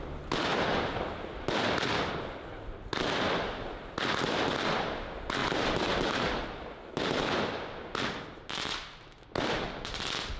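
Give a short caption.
Rubro Heavy Legend Color Rush fireworks cake, 120 shots from 18 mm tubes, firing in a steady string of launch thumps and aerial shell bursts, each with a short fading tail.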